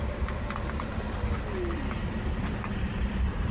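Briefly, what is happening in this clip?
Power liftgate of a 2023 GMC Acadia Denali opening.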